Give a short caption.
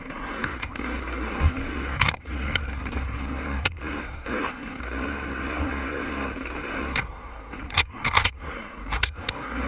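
Dirt bike engine running and revving up and down as it rides over rough ground, with many sharp knocks and clatters from the bike jolting over the bumps.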